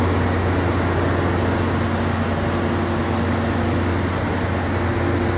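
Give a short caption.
Diesel locomotive engine running with a loud, steady low hum.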